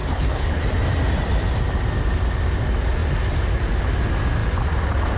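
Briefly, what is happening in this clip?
Honda Africa Twin motorcycle riding along a gravel forest track: the engine running at a steady cruise, its pitch drifting slowly up and down, under a heavy wind rumble on the microphone.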